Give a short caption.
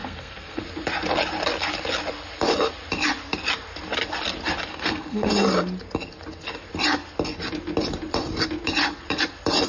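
Perforated steel skimmer spoon stirring and scraping tomato-and-onion masala in a frying pan, with irregular clinks and scrapes of metal on the pan over the sizzle of the frying paste.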